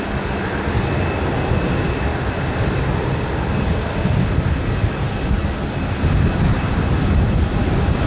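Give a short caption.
Airbus A340-200 on landing.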